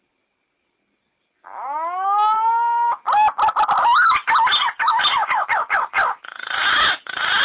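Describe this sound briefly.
Green pigeon (punai) calling, played from a lure-call recording.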